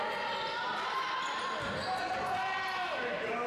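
Spectators' voices mixed with a basketball bouncing on a hardwood gym floor during play, all echoing in the gymnasium.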